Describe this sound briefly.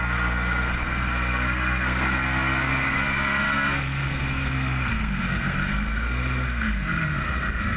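Ducati V-twin motorcycle engine under hard acceleration on track.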